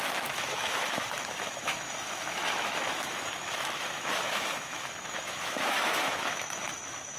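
Dry leaf litter and undergrowth rustling and crackling, with scattered sharp snaps, swelling loudest about five and a half seconds in, as someone moves through it on the forest floor.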